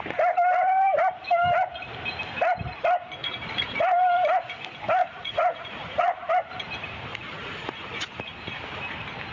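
Hunting dog baying on a chase: a run of about ten high yelping barks over some six seconds, several of them drawn out, then they stop.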